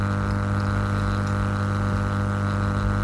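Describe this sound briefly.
Steady electrical mains hum with a buzzy stack of even overtones, unchanging throughout.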